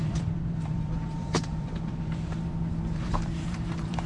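Steady airliner cabin hum with a constant low drone, while passengers are up in the aisle with their bags; a few light clicks and knocks from bags and seats, the sharpest about one and a half seconds in.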